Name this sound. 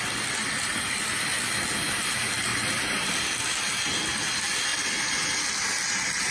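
model train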